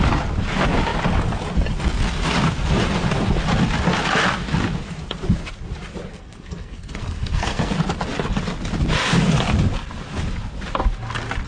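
Dry grain feed pouring and rattling out of a plastic bucket into a plastic feed trough, a crackling hiss that comes in uneven waves, with a low rumble underneath.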